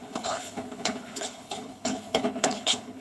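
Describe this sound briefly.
Ladle stirring and scraping semolina as it roasts in sizzling ghee in a steel kadai.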